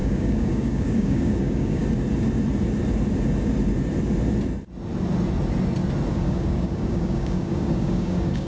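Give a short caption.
Steady cabin noise of a jet airliner in climb or cruise: a loud, even rush of engines and airflow, heaviest in the low range, with faint steady hums.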